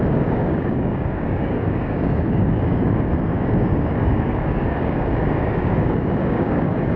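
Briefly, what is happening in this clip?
Steady, loud wind rushing over a helmet- or harness-mounted GoPro's microphone in paraglider flight.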